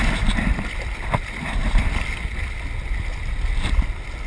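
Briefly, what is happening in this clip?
Shallow surf washing and splashing around a microphone held at water level, with a low rumble of water buffeting it and two sudden thumps.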